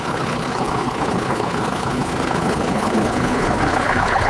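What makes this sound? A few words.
tractor engine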